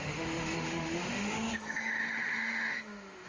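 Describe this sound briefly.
A car engine revving hard as it launches on a drag strip.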